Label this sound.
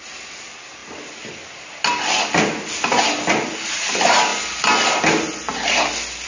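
wok stirring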